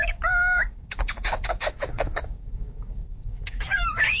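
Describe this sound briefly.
Pet cockatiel chattering and whistling.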